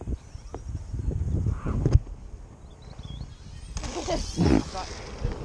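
Gusty wind rumbling on the microphone, with a few scattered knocks and a distant voice calling out about four and a half seconds in.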